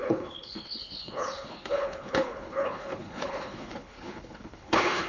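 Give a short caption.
Plastic trim-removal tools prying the trim panel off a Range Rover Evoque's rear door: a run of sharp clicks and snaps as the panel's retaining clips are worked loose, with plastic rubbing and rattling between them. The clips sit tight, so the prying goes on at length.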